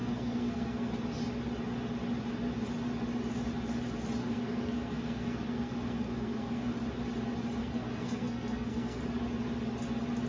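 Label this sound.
kitchen appliance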